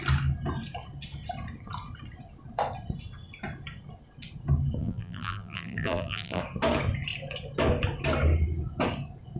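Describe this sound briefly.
A wooden hand churner stirring thick yogurt in a stainless steel bowl: irregular wet squelches and sloshes, with quick taps and scrapes as the churner hits the bowl's side.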